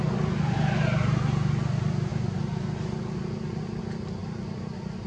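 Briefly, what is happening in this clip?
Motor vehicles passing by several times, each one swelling in loudness and falling in pitch as it goes past.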